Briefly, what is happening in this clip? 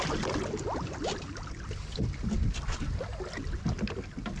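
Water lapping and slapping against a small motorboat's hull, with scattered knocks and rustles as a chum container is lowered over the side on a line.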